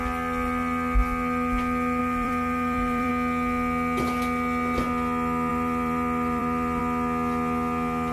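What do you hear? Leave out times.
Electric vacuum pump of a Chef Elite vacuum marinator running with a steady hum, drawing the air out of the marinating canister through its hose. A few light ticks sound over it.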